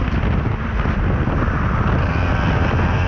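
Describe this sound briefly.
IAME X30 125cc single-cylinder two-stroke kart engine at racing speed, heard from the driver's seat. It climbs in pitch on the straights and drops away each time the driver lifts off for a corner, several times over.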